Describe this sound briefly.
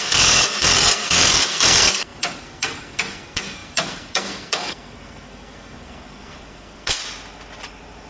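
Pneumatic impact wrench hammering in short rattling bursts on rusted crossmember bolts.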